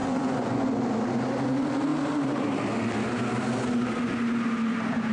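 Car engine running loud as the car drives through a parking garage: a steady drone whose pitch sags slightly near the end.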